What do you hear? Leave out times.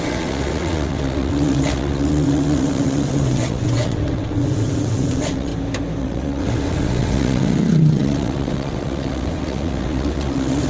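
A truck's engine heard from inside the cab while driving. Its note rises and falls with the throttle.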